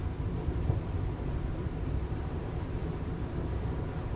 water stream going to the large pipe
21 March 2020, 17:00